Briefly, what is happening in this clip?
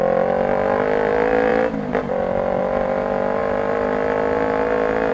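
Kawasaki Ninja 250R parallel-twin with a straight-pipe exhaust, under way.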